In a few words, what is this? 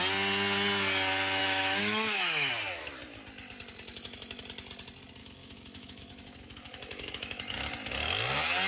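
chainsaw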